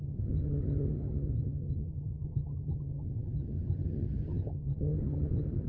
I wanted to create a better sounding womb environment, and so I created this sound in audacity by combining a recording of my breathing along with a heart beat at 60 bpm, underwater sounds to simulate the womb environment and to top it off there's the muffled sound of a female voice reading a story to her unborn child.
asmr, noise, womb, white, ambiance